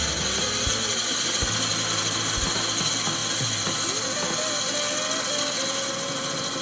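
Drill bit in a lathe's tailstock drill chuck boring into the end of a spinning oak blank: a steady, high hissing grind of the cut.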